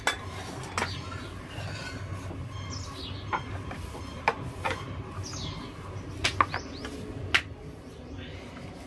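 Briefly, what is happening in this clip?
Scattered clinks and knocks of metal cooking vessels, a steel plate and a plastic lunch box being handled and set down while rotis are packed, with about seven sharper knocks spread through.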